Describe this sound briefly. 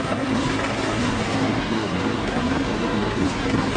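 Petrol lawn mower running steadily while mowing grass.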